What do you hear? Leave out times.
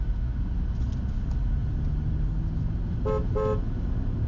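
Car engine and road noise heard from inside the cabin, running steadily.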